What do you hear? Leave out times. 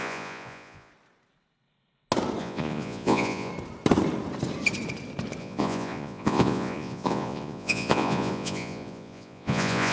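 A repeating soundtrack loop: a run of sharp bangs and knocks with short ringing tones.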